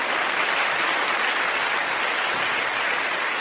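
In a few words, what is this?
audience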